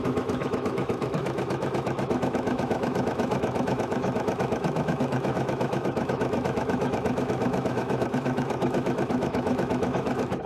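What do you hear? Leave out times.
Brother Innov-is F480 embroidery machine stitching a light-density design, the needle running in a fast, steady rhythm.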